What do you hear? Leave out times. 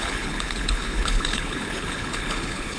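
Ocean surf washing over shoreline rocks, a steady wash of noise, with a few faint clicks.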